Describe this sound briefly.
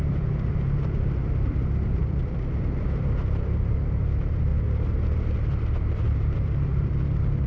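Motorcycle engine running at road speed, with steady wind and road noise.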